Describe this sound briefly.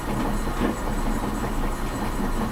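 Atlas metal lathe running steadily with its spindle slowed to about 164 RPM: a low, even motor and drive hum with a couple of faint ticks.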